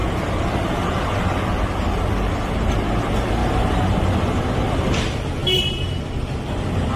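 Diesel running steadily from a dispenser nozzle into a measuring can, with the fuel pump running, during a check of how accurately the dispenser meters fuel. About five and a half seconds in there is a short high tone.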